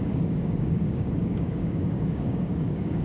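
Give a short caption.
Steady cabin drone of a jet airliner in flight, the engine and airflow noise heard from inside the cabin, low-pitched and unchanging.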